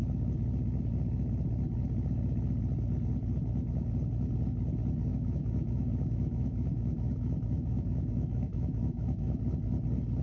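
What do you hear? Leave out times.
GM LS V8 with a BTR Truck Norris camshaft idling cold, soon after a cold start in below-freezing weather. It runs steadily through shorty headers, high-flow catalytic converters and a 3-inch Borla XR1 muffler.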